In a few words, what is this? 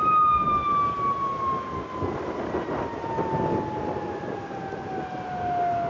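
fire engine siren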